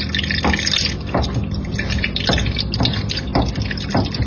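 Water dripping into a bowl in separate drops, roughly two a second, as it is added a little at a time.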